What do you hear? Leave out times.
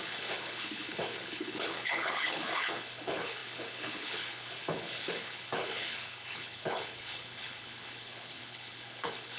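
Green peas and tomato-onion masala sizzling in oil in a stainless steel pan, a steady hiss.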